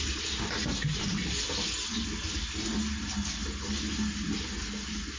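Kitchen tap running a steady stream of water through flaxseeds in a small metal mesh strainer, splashing into a stainless steel sink, with one sharp knock about half a second in.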